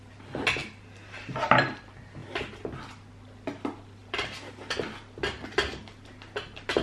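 Utensils scraping and clinking against stainless steel mixing bowls as thick fluffy slime is stirred, in irregular knocks a few times a second, the loudest about one and a half seconds in.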